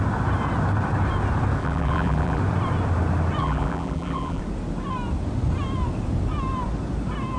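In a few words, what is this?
jet engine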